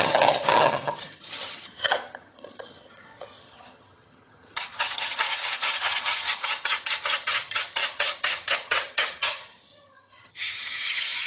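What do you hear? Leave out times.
A plastic bag crinkles as it is handled.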